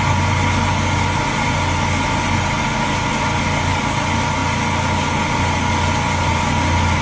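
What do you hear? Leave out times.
Tape recorder rewinding.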